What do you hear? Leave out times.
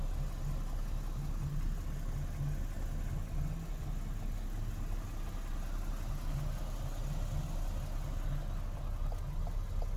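2013 Lexus GS F-Sport's engine idling steadily: a low, even hum.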